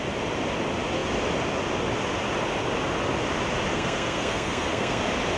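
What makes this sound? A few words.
ocean surf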